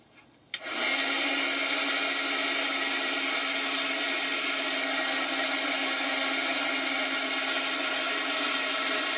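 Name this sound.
heat gun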